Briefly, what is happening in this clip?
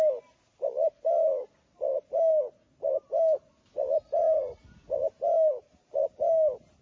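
Spotted dove cooing without pause.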